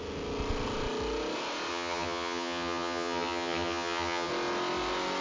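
Chevrolet 427 big-block V8 on an engine dynamometer making a wide-open-throttle pull on a 150-horsepower shot of wet nitrous at 31 degrees of timing. It comes up to full loudness within the first second, then its pitch rises steadily as the revs climb.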